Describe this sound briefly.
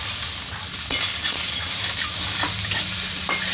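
Potatoes sizzling in a spiced oil-and-masala gravy in a steel kadai, with a little water added so they can soften. A metal spatula stirs them and scrapes or taps the pan in several sharp clicks.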